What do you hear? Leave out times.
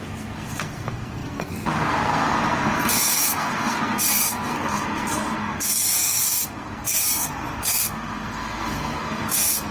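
A utility knife blade trimming a small plastic part, giving a few faint sharp clicks.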